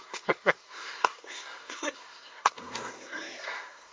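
A person's voice in short wordless bits, with several sharp clicks in the first three seconds and a brief falling voiced sound about three seconds in.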